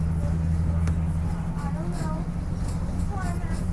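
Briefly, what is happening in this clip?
School bus engine running with a steady low drone, heard from inside the bus.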